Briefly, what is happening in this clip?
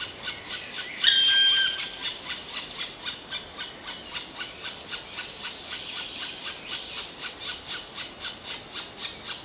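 Black woodpecker nestlings begging from inside the nest hole.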